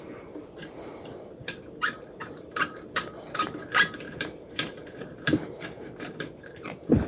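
Hand screwdriver driving a long housing screw into a pool pump motor's end housing: a run of faint, sharp clicks, about two or three a second, starting about one and a half seconds in.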